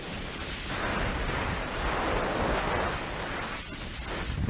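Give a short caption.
Wakeboard carving across the water, its spray hissing, with heavy wind buffeting on the microphone.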